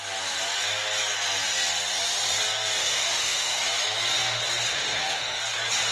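Petrol cut-off saw (disc cutter) with a water-fed blade cutting into a concrete wall: the engine runs steadily under load, its pitch wavering slightly, beneath a loud hiss of the blade grinding through concrete.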